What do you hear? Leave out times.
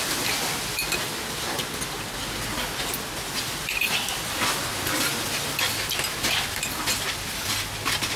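A metal spoon clinks against a ceramic soup bowl in sharp single clinks.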